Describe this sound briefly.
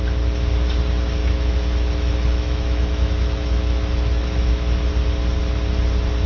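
Barn owls calling during mating.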